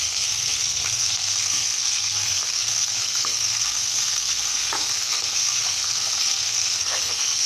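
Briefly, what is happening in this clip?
Chicken and chicken-intestine pieces frying in hot oil in a kadai.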